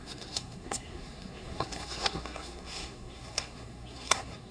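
Craft knife cutting angled notches into foamcore board: faint scratching with a few irregular sharp clicks.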